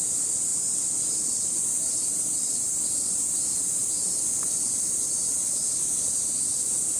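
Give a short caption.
A chorus of summer cicadas: a continuous, high-pitched hiss that holds steady throughout.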